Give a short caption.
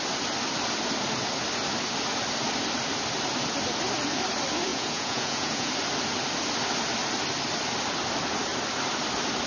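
Two waterfalls pouring down a rock face into a pool: a steady, even rush of falling water.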